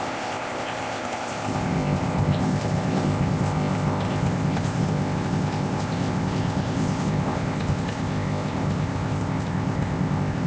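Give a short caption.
Hot oil bubbling and sizzling steadily as breaded chicken pieces deep-fry in a pot.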